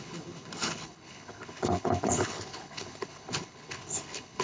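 A cloth rubbing and scrubbing over a varnished wooden carving: a few scratchy wiping strokes, the loudest about two seconds in.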